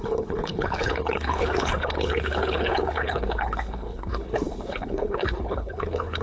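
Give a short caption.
Underwater sound picked up by an action camera in its housing: a steady wash of water noise and a dense crackle of sharp clicks over a constant low hum.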